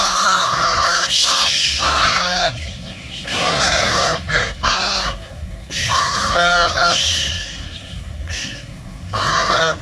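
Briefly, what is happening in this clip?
Several white domestic geese honking loudly and repeatedly.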